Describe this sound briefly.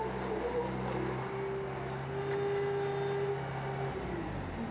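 2007 Bobcat S300 skid steer's four-cylinder diesel engine running steadily while the machine drives and lifts its loader arms and bucket.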